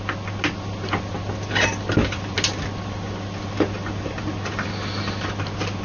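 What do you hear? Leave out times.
Screwdriver turning out the heat-sink screw in a Roberts R707 transistor radio's metal chassis: irregular light metallic clicks and taps.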